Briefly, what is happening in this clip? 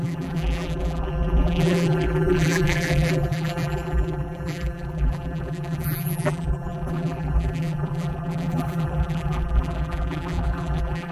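Hyundai 5-ton dump truck's diesel engine running.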